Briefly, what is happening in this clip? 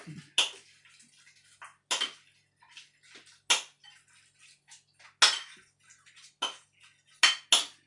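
A metal spoon clinking and scraping against a ceramic bowl while mixing a thick minced meat mixture.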